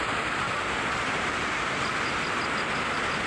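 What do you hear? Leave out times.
Steady rushing noise of rain and running water, loud and even throughout.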